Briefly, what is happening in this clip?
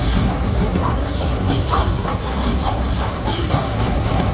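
Pony cantering on the soft sand footing of an indoor riding arena: repeated muffled hoofbeats.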